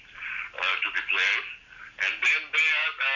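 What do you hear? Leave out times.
Speech only: a man talking over a telephone line, his voice thin and narrow-band.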